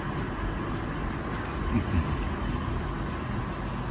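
Steady background rumble and hiss, with a brief faint sound about two seconds in.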